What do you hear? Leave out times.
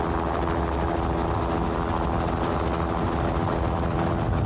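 Helicopter running steadily overhead.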